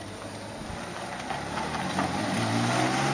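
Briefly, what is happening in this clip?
Kawasaki ZN1300 Voyager's inline-six engine running as the motorcycle rides by, growing louder as it comes closer.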